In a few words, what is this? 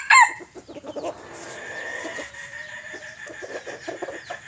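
rooster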